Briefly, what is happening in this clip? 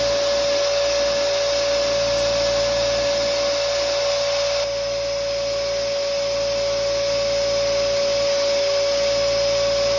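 Sandblasting cabinet running while small steel parts are blasted: a steady droning hum over a faint even hiss, shifting slightly in level a few times.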